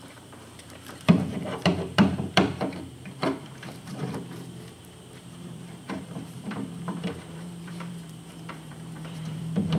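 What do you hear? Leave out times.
Hard plastic clicks and knocks from a Garmin Striker 4 fish finder being handled and pressed onto its mount base.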